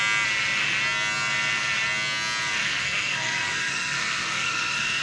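A small electric motor running with a steady high-pitched buzz. Its pitch shifts slightly a few times, and it cuts off suddenly near the end.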